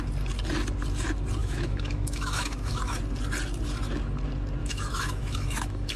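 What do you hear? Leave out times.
Thick freezer frost being scraped loose, a run of quick, irregular crunchy scrapes over a steady low hum.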